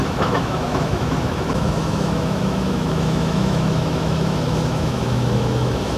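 A mobile crane's diesel engine running steadily while the crane holds a suspended load, its note dropping a little about five seconds in.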